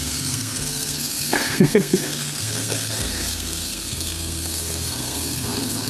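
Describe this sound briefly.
A thick beef steak sizzling hard on a hot Yokozawa Teppan iron griddle plate.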